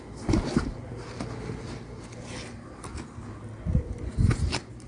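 Handling noise from a cardboard shoebox and a pair of sneakers being lifted and turned over by hand: irregular rustling with several soft, low thumps, the loudest a little past the middle and again near the end.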